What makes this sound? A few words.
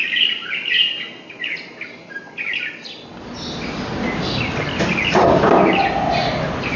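birds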